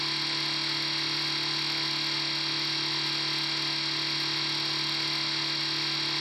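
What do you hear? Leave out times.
Align T-Rex 600 Pro radio-controlled helicopter in flight, heard from a camera mounted on the helicopter itself: its drivetrain and rotor make a loud, steady whine with a lower hum beneath.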